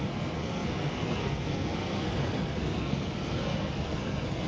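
Airbus A320 on final approach: steady engine and airflow noise inside the aircraft, heaviest in the low end.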